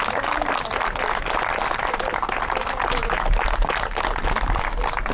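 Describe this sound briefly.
Audience applauding: many hands clapping in a dense, even patter.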